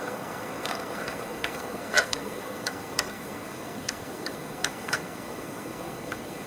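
Irregular light clicks and taps of a plastic Lego tractor model being turned over in the hands, with one sharper click about a third of the way in, over a faint steady hum.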